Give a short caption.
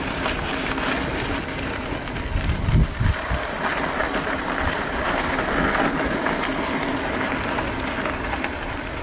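Bicycle rolling along a dirt and gravel trail: tyre crunch and rattle with uneven bumps, and wind noise.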